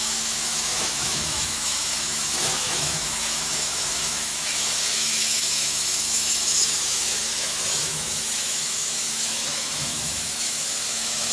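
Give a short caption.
Truck-mounted carpet-cleaning wand spraying hot water and vacuuming it back up as it is pushed across carpet: a steady loud hiss of steam and suction over the low drone of the truck-mount unit.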